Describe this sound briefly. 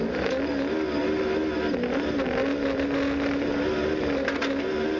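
Kart cross's Kawasaki ER-6 parallel-twin engine heard from onboard, held high under race load, its pitch dipping and climbing back several times as the driver lifts off and accelerates again.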